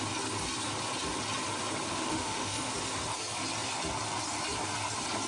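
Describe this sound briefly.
Flushometer toilet flushing: a steady rush of water into the bowl. This is a test flush with the supply valve partly closed to lower the water pressure, and the flow is now judged right.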